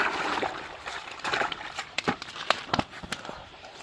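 Dry leaves and twigs rustling and crackling as someone moves through dry brush. Several sharp snaps come in the second half.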